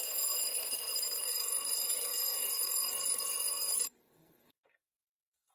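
Bell alarm clock ringing loudly and continuously for about four seconds, then cut off suddenly.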